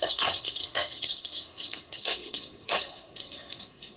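Whole spices (cumin seeds, dried red chillies, bay leaf, cardamom, cloves and cinnamon) sizzling in hot mustard oil in a clay pot, with about four sharp crackling pops. This is the tempering stage, the spices spluttering in the oil.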